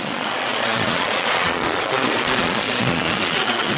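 Electric 2WD RC buggies racing on an indoor off-road track: a steady hiss of motors and tyres with a few dull low knocks.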